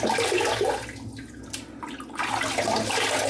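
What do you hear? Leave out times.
Tap water running into a bathroom sink, with splashing as a face is rinsed.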